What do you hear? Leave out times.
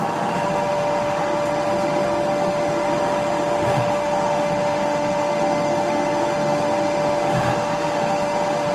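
Tormach 8L CNC lathe running as it machines a brass bearing: a steady electric whine and hum.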